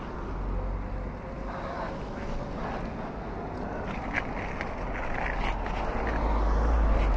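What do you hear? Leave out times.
Electric dirt bike's motor whining while riding, its pitch rising and falling with speed, over a steady wind rumble on the microphone.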